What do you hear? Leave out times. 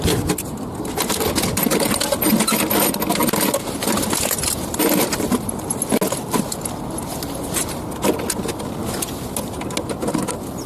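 Irregular metallic clinks, clacks and rattles of a folding metal fishing platform being unfolded and its legs set and adjusted.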